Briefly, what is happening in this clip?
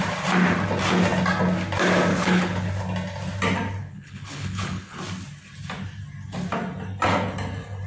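Chef's knife slicing down through a napa cabbage half on a plastic cutting board.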